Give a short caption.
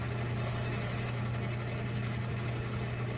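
Metal lathe running steadily with a low, even hum as its chuck spins a metal rod and the tool bit is fed along, turning the rod down in diameter.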